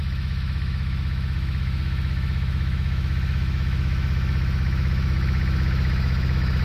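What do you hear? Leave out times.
Tractor engine running steadily while pulling a seed drill, getting louder as it approaches.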